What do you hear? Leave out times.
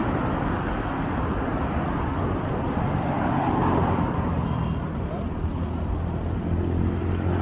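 Road traffic running alongside, a steady rush of noise.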